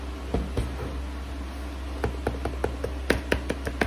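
Hands handling a cardboard OnePlus 9RT phone box: two light taps about half a second in, then a quick run of sharp clicks and taps lasting about two seconds, over a steady low hum.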